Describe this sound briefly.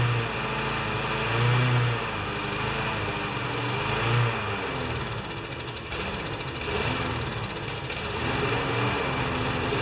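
Briggs & Stratton 190 cc lawn mower engine running only on gas poured into the carburetor, with the auto choke forced open.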